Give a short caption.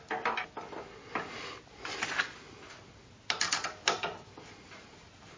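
A bolt being turned with a T-handle hex wrench through a steel handle bracket, giving a handful of short metallic clicks and light scrapes at irregular moments.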